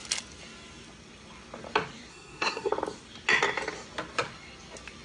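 Kitchenware knocking and clinking: a bowl knocked against the rim of a cooking pot as cut onion is tipped into the boiling water, then things handled on the counter. A few separate knocks, the loudest about three and a half seconds in.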